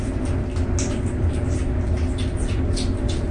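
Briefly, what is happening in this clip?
Two young kittens eating wet food from bowls.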